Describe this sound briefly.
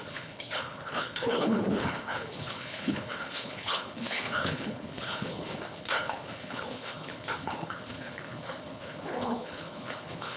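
Small fluffy dog playing excitedly with a toy.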